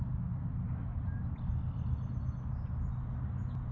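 Steady low outdoor rumble with a few faint, high bird chirps over it, around the middle and near the end.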